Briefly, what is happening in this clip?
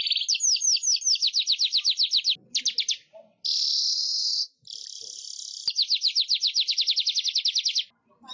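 Manyar weaverbird singing.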